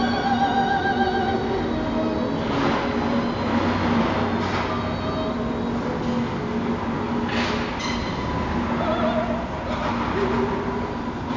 Soundscape in the courtyard in front of the museum.
Vienna, Austria, 18 October, ~15:00